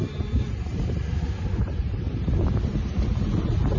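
Wind buffeting a phone's microphone, a loud, uneven low rumble that gusts up and down.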